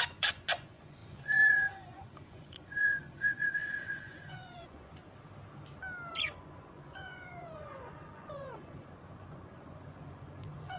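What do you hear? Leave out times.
A kitten meowing again and again, short high cries that each fall in pitch.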